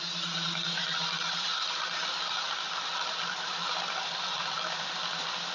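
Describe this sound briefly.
Dapol N gauge HST model train running past on the track: a faint steady electric motor hum with the fine rattle of small wheels over the rails.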